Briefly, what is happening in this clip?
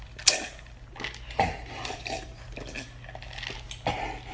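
A person gulping and slurping greedily from a cup: a run of irregular wet clicks, swallows and sucking noises.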